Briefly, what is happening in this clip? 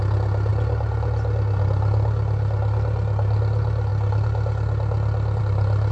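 Mahindra Arjun Novo 605 DI-i tractor's four-cylinder diesel engine running steadily while it pulls a seed drill, with a deep steady hum.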